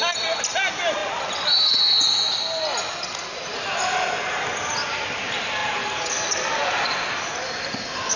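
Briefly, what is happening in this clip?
Basketball game in a gym: the ball bouncing on the hardwood court and players' and spectators' voices echoing in the hall, with several short high-pitched squeaks.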